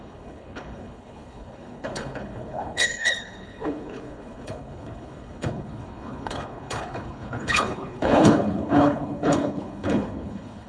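Irregular metallic knocks and clanks, some ringing briefly, starting about one and a half seconds in and coming thickest near the end: metal being struck or handled.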